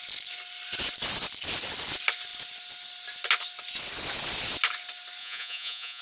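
Paper rustling and crinkling as a paper template and paper towels are handled on a steel workbench. A short hiss of aerosol spray adhesive comes in about two-thirds of the way through, set between two sharp clicks.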